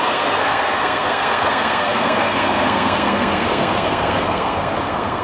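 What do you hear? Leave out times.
Belgian locomotive-hauled passenger train running past on the rails.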